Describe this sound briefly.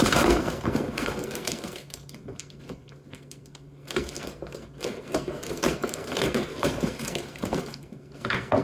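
Packing tape being peeled and ripped off a cardboard box by hand, with the box flaps rustling and crinkling: irregular crackly rustles.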